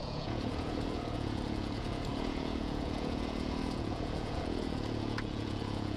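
Yamaha YZ450FX four-stroke single-cylinder dirt bike engine running at fairly steady revs while riding. A short tick about five seconds in.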